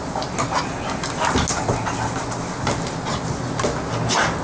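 Two dogs play-wrestling on a wooden floor among blankets: irregular scuffling and fabric rustling, with a sharper scuff about four seconds in.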